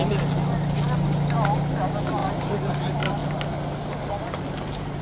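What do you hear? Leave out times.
A car's engine hums steadily as the car creeps past at close range. Overlapping voices of a crowd of photographers and a few short, sharp clicks sound over it.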